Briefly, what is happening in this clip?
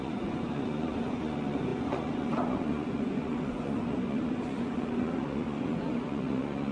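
Hydraulic piling rig's diesel engine and hydraulics running steadily with a low hum, as the casing pipe is worked into the ground.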